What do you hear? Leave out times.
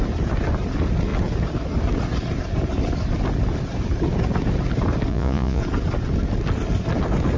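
Passenger train running at speed.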